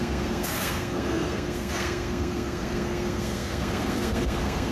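CLM three-station automatic sheet feeder and its ironing line running, a steady machine rumble with a constant hum. Two short hisses come about a second apart near the start, and a low thump near the end.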